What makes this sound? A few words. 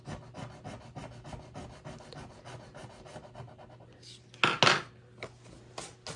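scratch card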